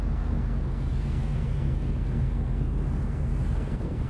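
Ferry's engines droning steadily, with wind buffeting the microphone and the wash of the sea.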